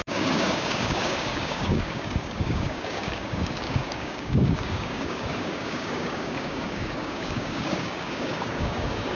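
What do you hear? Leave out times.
Sea water washing over a rocky shore, a steady rushing hiss, with gusts of wind rumbling on the microphone.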